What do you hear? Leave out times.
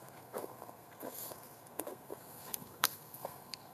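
Footsteps of someone walking over dry grass and dirt clods, irregular steps and scuffs.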